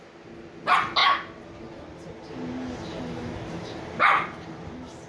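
Shiba Inu puppy barking in short, sharp yaps: two quick barks about half a second in and a single bark near the end.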